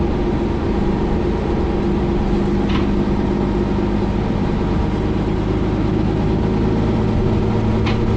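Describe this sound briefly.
Mercedes-Benz Citaro Facelift LE city bus engine idling steadily while the bus stands, its note shifting slightly a couple of times, with a few short clicks.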